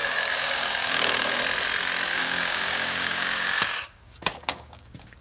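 Handheld electric power saw cutting through plastic pipe, running steadily for about four seconds with a constant whine, then stopping abruptly. A few sharp knocks follow.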